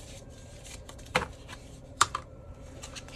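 Clear plastic envelope pockets and paper bills in a ring-bound cash binder being handled: scattered light clicks and rustles, with two sharper clicks a little under a second apart near the middle.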